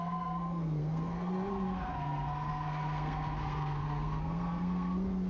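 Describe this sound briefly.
Drift car's engine revving hard through a drift run, its pitch climbing and falling with the throttle, with a few brief lifts, over the hiss of tyres sliding and squealing, heard from inside the roll-caged cabin.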